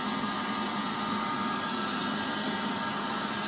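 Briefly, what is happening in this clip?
Hobart 115-volt MIG welder's wire-feed motor running steadily while the gun trigger is held, driving fresh welding wire through the rollers and hose to the gun.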